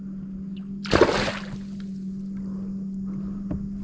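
A hooked peacock bass (tucunaré) splashing at the water's surface as it is landed beside the kayak: one sharp splash about a second in, followed by faint trickling water.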